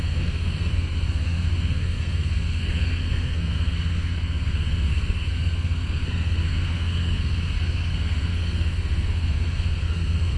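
Microlight aircraft's engine and propeller running steadily in cruise flight, heard from inside the cockpit: a deep, even drone with a hiss above it.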